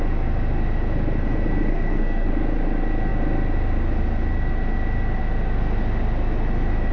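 Airbus EC145 twin-engine helicopter heard from inside the cockpit on its landing approach: steady turbine and rotor noise, a low rumble with a thin steady whine on top.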